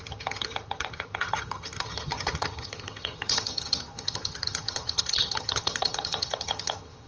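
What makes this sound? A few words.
slime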